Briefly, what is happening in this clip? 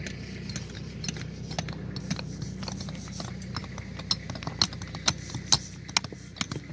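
Quarry workers' hand tools knocking and chipping at blocks of talc (soapstone).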